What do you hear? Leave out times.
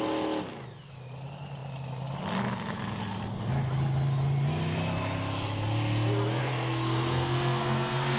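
Monster truck engine revving in short bursts.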